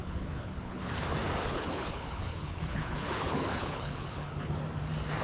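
Ocean surf washing in, swelling every couple of seconds, with wind on the microphone and a faint steady low hum underneath.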